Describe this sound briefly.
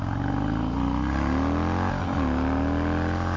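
Harley-Davidson Dyna V-twin with a Bassani Road Rage 3 exhaust, running under way.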